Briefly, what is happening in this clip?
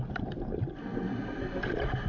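Underwater sound of a scuba dive: a diver's regulator breathing, with bubbling gurgles of exhaled air and scattered clicks and knocks.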